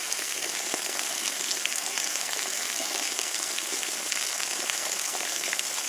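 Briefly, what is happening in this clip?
A spring-fed drip waterfall on a travertine cliff: many thin streams and separate drops falling onto mossy rock and shallow water, a steady gentle murmur and patter.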